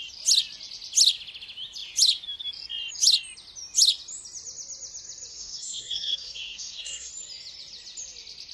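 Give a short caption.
Recorded birdsong of high sharp chirps and buzzy trills.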